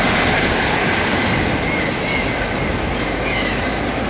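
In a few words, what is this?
bird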